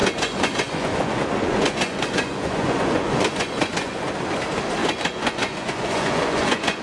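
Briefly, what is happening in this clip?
Freight train of empty ethanol tank cars rolling past, its steel wheels clacking over rail joints in repeated clusters of clicks over a steady rumble.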